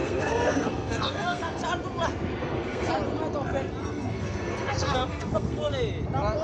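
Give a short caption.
A steady low rumble under men's voices. The rumble sounds like a distant engine.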